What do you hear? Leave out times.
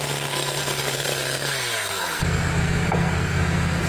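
An engine idling steadily.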